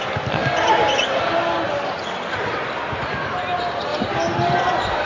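Basketball arena ambience: a ball being dribbled on a hardwood court under the steady murmur of the crowd.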